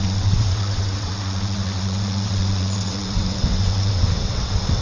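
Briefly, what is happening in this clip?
Insects chirping steadily in high-pitched, evenly pulsing trills, over a low steady hum.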